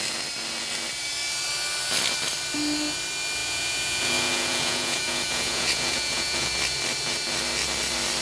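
High-speed handheld die grinder (a pen-type "tuner") running with a steady high whine as its burr grinds the inside of an aluminium motorcycle cylinder head's port, porting it and smoothing away the rough cast surface.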